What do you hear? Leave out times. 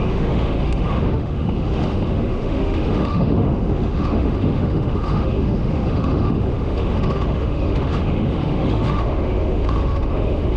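Small fishing boat's engine running steadily as the boat motors slowly ahead.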